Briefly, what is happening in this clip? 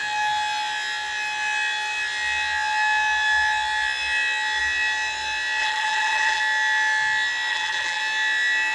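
Monroe dump body's hydraulic hoist pump running with a steady high whine as it raises the stainless steel body.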